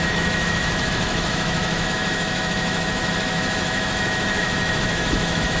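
Helicopter engine and rotor noise, a steady drone with a constant high whine running through it.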